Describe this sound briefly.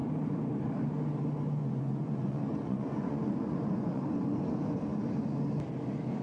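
Car engine and road noise heard from inside the moving car: a steady drone with a low hum that shifts slightly in pitch as the speed changes.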